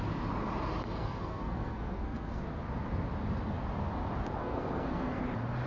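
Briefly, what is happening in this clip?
City street traffic noise, a steady rumble of passing cars.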